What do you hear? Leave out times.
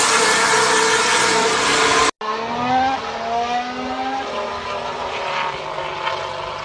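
Formula One cars' turbocharged V6 engines.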